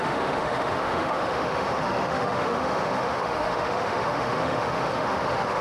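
An engine running loudly and steadily at one constant speed, with no revving or pauses.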